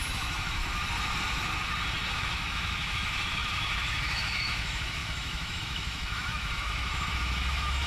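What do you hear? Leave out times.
Highway traffic.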